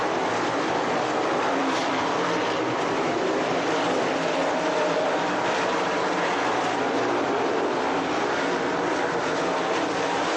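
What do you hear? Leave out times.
A field of 360 winged sprint cars racing on a dirt oval, their V8 engines running together at speed as a loud, continuous wall of engine noise with no let-up.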